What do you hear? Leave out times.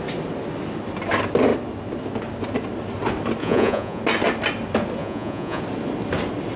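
Kitchen clatter: a few scattered light clinks and knocks of dishes and utensils over a steady low background hum.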